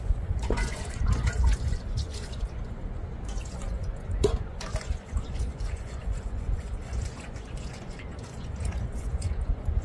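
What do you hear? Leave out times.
Water dripping and splashing lightly, with scattered small clicks and knocks over a low rumble.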